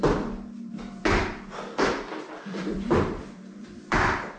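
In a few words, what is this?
burpees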